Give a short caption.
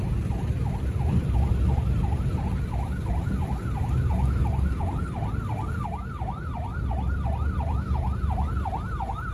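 Emergency vehicle siren on a rapid yelp.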